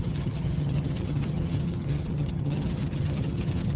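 Rain on a car's windscreen and roof, heard from inside the car as it drives on a wet road, over a steady low rumble of the car.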